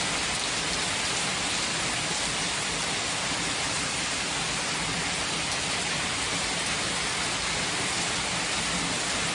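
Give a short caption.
Steady rain falling in a forest, an even hiss with no breaks.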